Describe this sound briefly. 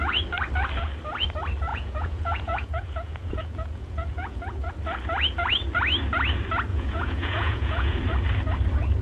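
Animal calls from a lure track sold as a perentie caller.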